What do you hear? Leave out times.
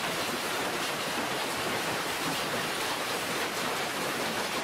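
Storm noise: strong wind with hail and heavy rain pelting down, a dense, steady roar.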